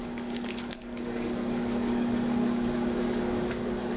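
A steady hum and whir from a running kitchen appliance, with a thin plastic food bag crinkling now and then as it is handled.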